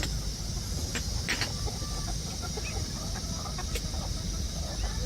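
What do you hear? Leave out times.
Chickens clucking faintly, with a few sharp clicks.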